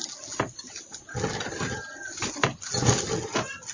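Hands working wiring inside a scooter's front cowl and fastening a plastic cable tie: scattered small clicks and rustles of plastic and wire.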